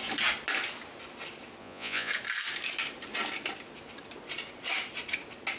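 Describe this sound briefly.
Utility knife cutting along the rim of a partly cured resin-and-fibre duct: a series of short, irregular scraping cuts, a dozen or so strokes with short pauses between them.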